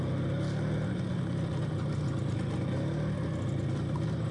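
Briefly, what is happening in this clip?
Vespa scooter engine running while riding, over a steady rushing noise.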